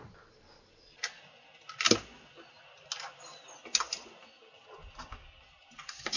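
Sparse wooden clicks and knocks from handling a small wood block against a bent-wood door ring on a wooden floor while marking it with a pen; the loudest knock comes about two seconds in, with a few lighter taps after it.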